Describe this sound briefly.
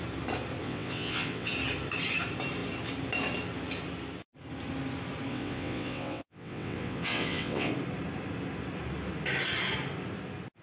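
Fried potato pieces sizzling in hot oil in a metal kadhai, with a wire spider strainer scraping and clinking against the pan as the pieces are lifted out. The sound cuts out abruptly a few times.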